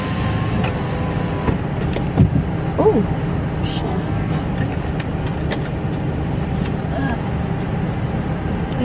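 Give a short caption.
Steady low hum of a car idling, heard from inside the cabin.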